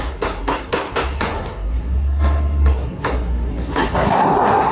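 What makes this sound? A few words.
hammer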